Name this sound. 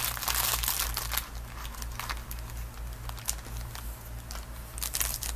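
plastic packet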